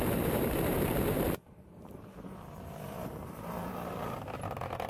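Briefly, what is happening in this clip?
MINI RX rallycross car driven hard on loose gravel and broken concrete. For the first two-thirds it is heard from a bonnet-mounted onboard camera: the engine revs up and down through gear changes under a dense, loud rush of noise.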